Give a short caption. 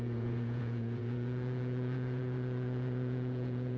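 Arctic Cat 1100 Turbo snowmobile's turbocharged four-stroke triple running under way, heard from the rider's seat.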